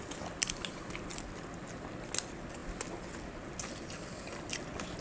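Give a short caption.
People chewing soft steamed idli eaten by hand.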